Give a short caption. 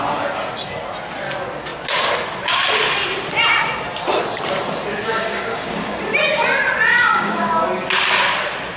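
Sharp smacks of pitched baseballs hitting a catcher's mitt in an indoor cage.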